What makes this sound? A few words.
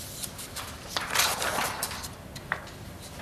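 paper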